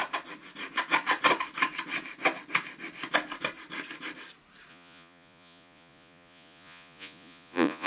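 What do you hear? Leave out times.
Wooden scratch stick scraping the black coating off scratch-art paper in quick, rapid strokes. It comes in three spells.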